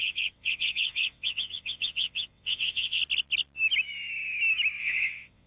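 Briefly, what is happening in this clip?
A bird calling.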